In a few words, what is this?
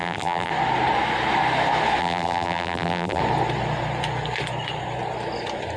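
background rumble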